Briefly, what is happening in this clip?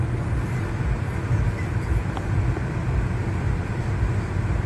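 Steady low road rumble heard from inside a moving car's cabin: tyre and engine noise at an even cruising speed.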